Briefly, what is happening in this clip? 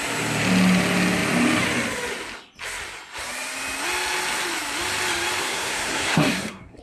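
Worx SwitchDriver cordless drill, with a hex-shank chuck adapter and wood bit, boring through a wooden block. The motor runs in three bursts, the first pulling down in pitch as the bit cuts.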